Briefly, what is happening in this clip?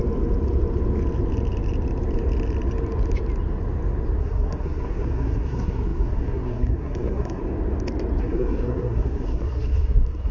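Steady low rumble of wind and handling noise on a body-worn camera's microphone, with a steady hum and a few light clicks.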